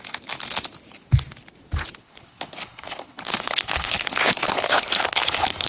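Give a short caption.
Foil wrapper of a trading-card pack crinkling and tearing open.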